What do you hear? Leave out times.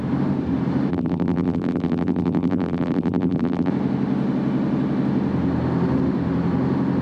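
Restored WW2 Grant tank's engine running steadily.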